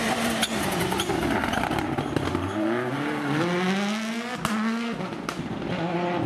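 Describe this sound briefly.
World Rally Cars' 1.6-litre turbocharged four-cylinder engines revving hard on a tarmac stage, the pitch climbing and dropping with gear changes. Sharp exhaust pops and cracks run through it.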